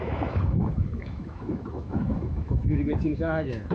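Low, uneven rumble of wind on the microphone and water moving around a small open boat, with a man's voice briefly near the end.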